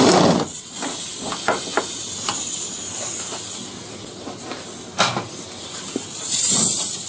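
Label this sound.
air ratchet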